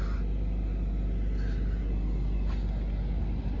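A Ford F-150's EcoBoost V6 idling: a steady low rumble.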